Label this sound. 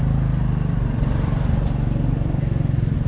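engine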